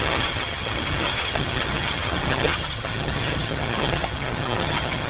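Small waves washing and foaming over a shallow sandbar, with wind rumbling on the microphone.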